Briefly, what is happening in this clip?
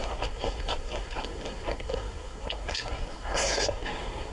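Close-miked eating: sharp crunching bites of fried, breaded food and chewing, with a few longer wet slurps of saucy instant noodles.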